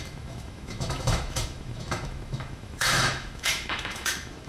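Hand pop-rivet gun setting a blind rivet: a few light clicks as the handles are worked, then the mandrel snaps off with one sharp crack about three seconds in, followed by two lighter clicks.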